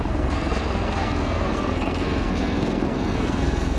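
MV-22 Osprey tiltrotor flying in helicopter mode with its nacelles upright: loud, steady proprotor noise with a rapid low beat from the blades.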